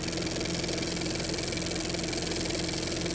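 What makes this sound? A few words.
motor hum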